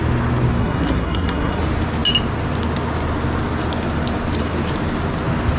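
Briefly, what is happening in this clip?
Baseball bats clicking and knocking lightly against each other as they are handled.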